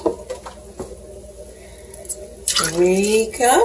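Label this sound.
pouring liquid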